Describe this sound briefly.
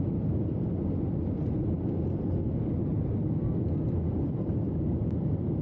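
Steady jet airliner cabin noise on approach: engine and airflow noise heard from inside the cabin over the wing, even in level throughout.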